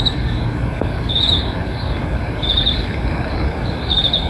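Crickets chirping at night: short pulsed chirps repeating about once a second over a faint low rumble, with a single click about a second in.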